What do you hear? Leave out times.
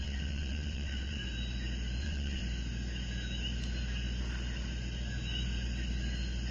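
A steady chorus of chirping insects calling together at a high, even pitch, with a low steady hum beneath it.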